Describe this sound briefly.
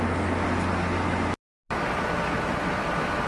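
Steady outdoor background noise with a low mechanical hum, the sound of distant engines across the water.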